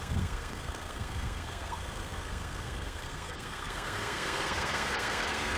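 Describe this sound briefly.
A 2014 Honda four-cylinder car engine idles.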